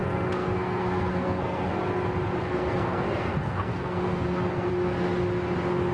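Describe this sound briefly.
Interior running sound of a JR 117 series 100-subseries electric train: traction motor hum at a steady pitch over wheel-on-rail rumble while cruising at an even speed.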